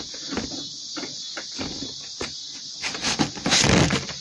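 Steady high chirring of insects, crickets by the sound of it, with scattered small clicks and rattles of handling. About four seconds in comes one loud bump.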